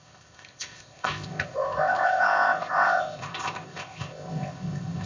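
A rooster crowing once, a call of about a second and a half starting around two seconds in. Light clicks and rustles of the pastry wrapper and plastic wrap being handled.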